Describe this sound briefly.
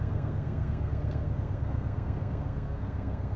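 Scania 143's V8 diesel engine running steadily at low revs, with a faint whine whose pitch shifts now and then.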